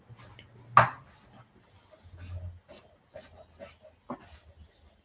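Knife chopping zucchini on a cutting board: one loud knock about a second in, then a run of lighter, irregular taps of the blade on the board.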